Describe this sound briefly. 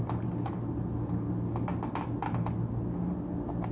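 Irregular light clicks and taps as metal test leads and alligator clips are handled against a circuit board.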